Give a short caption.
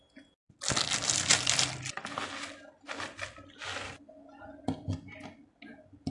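A run of quiet kitchen handling sounds, with knocks, clinks and liquid splashes of food and dishes being handled, broken by short cuts to dead silence.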